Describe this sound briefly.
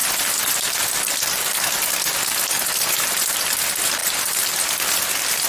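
Steady rain falling into a shallow puddle on grass: a constant hiss of many small drop splashes, with an occasional louder single drop.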